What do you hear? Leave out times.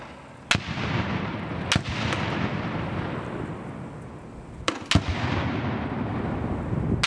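40 mm grenade launchers firing and grenades detonating downrange. There are a dozen or more sharp reports at uneven intervals.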